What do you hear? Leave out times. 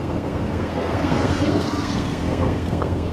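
Small motorcycle riding along at a steady speed: its engine hums under wind rushing over the microphone.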